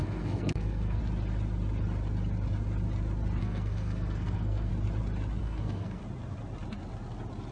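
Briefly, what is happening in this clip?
Car engine and road noise heard from inside the cabin.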